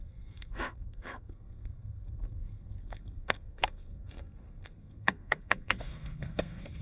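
Close handling noises: two soft rustles about half a second in, then a run of sharp, crunchy clicks and knocks that thicken toward the end.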